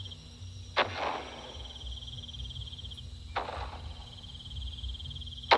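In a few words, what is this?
crickets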